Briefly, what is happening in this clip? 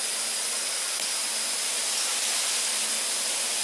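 Hands scooping wet grey mix from a woven basket and smearing and patting it onto the earthen floor of a dug pit.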